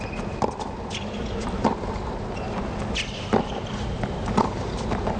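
Tennis rally on a hard court: the ball struck by racquets about five times, one to one and a half seconds apart, with short high squeaks of shoes on the court over a steady crowd murmur.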